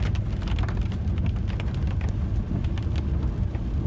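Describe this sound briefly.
Steady low rumble of a VW T4 campervan driving on a wet road, heard from inside the cab, with many sharp ticks of raindrops striking the windscreen and bodywork.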